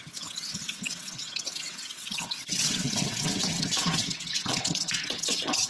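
Tap water running into a sink while goggle frame and lens are rinsed under the stream, splashing off the plastic; the splashing gets louder from about two and a half seconds in.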